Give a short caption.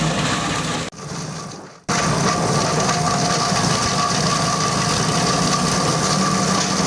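Plastic bottle shredder driven by a small engine, running steadily while plastic bottles are chopped into flakes, with crushing and cracking of plastic over the engine's steady hum.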